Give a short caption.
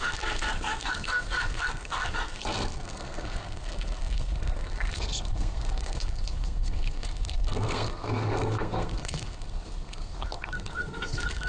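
Chickens clucking on and off in rapid pulsed runs.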